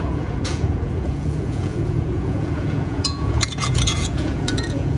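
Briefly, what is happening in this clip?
Metal spoons clinking and scraping in stainless steel cups as drinks are stirred, with many short clinks, over a steady low machine hum.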